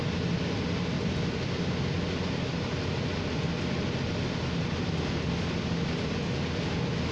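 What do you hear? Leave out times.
Inside a New Flyer XD40 diesel city bus on the move: a steady engine drone with road and tyre noise.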